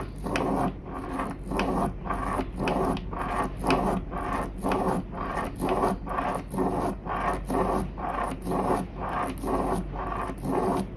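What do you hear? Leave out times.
Plastic Spirograph gear rolling around the toothed ring with a pen scratching over the paper.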